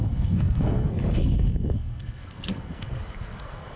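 Strong gusty wind buffeting the microphone as a heavy low rumble, loud for the first two seconds and then easing off.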